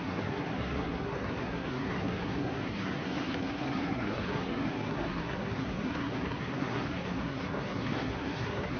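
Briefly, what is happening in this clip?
Bajaj Pulsar 220 motorcycle's single-cylinder engine holding a steady cruising speed, with a steady hum, under heavy wind noise on the handlebar-mounted phone's microphone.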